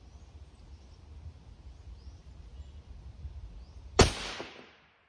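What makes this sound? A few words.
rifle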